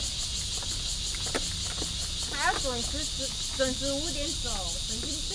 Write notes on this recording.
In the parking lot, Off work, Traffic sound, Cicadas, birds sound